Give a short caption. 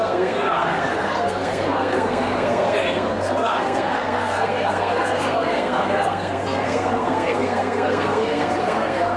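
Many people praying aloud at the same time, their voices overlapping into steady, continuous chatter.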